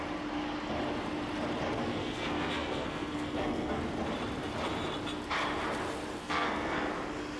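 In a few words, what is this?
machinery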